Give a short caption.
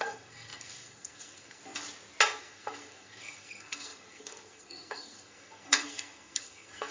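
A wooden spatula stirs mustard seeds and dried buttermilk chillies in hot oil in a stainless steel pan.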